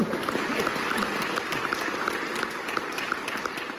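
Audience applauding, a dense steady clapping with a few voices in the crowd near the start.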